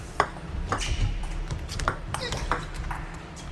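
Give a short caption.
Table tennis rally.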